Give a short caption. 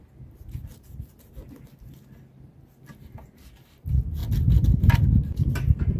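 Kitchen knife scoring the skin of a whole fish on a metal tray: faint scrapes and small clicks.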